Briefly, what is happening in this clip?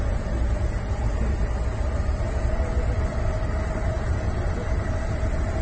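E233 series 5000 electric commuter train running, heard from the driver's cab: a steady low rumble of the wheels on the rails with a whine that rises slowly in pitch as the train gathers speed.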